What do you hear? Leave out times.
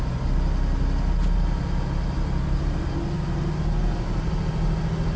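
Caterpillar 3126B inline-six diesel of an M1078A1 LMTV military truck, heard from inside the cab, pulling away and accelerating.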